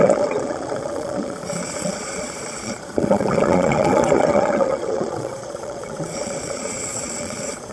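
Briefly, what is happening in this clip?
A scuba diver breathing through a regulator underwater.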